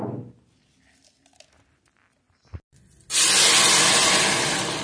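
Blended tomato and chipotle sauce poured into a hot pot, sizzling loudly as it hits, starting about three seconds in and slowly dying down. Before it, a couple of short knocks.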